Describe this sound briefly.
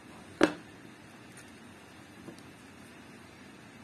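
Workbench handling sounds as a new radiator cap is fitted to a cooling-system cap pressure tester.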